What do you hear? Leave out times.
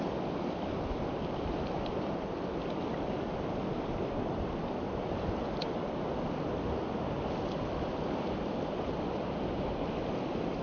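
Fast-flowing Kern River rushing steadily, an even wash of moving water.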